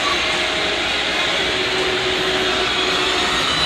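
Steady mechanical hum and hiss of a Disney Resort Line monorail train standing at the platform with its doors open, its onboard equipment running.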